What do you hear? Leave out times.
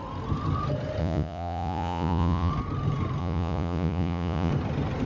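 Wind buffeting the microphone on a spinning fairground ride.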